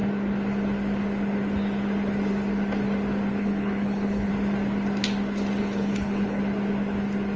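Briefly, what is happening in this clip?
A steady low hum over an even background of noise, like a fan or small motor running.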